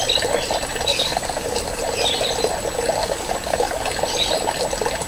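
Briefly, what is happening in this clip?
Water pouring into a small garden pond: a steady splashing patter where the falling stream hits the surface.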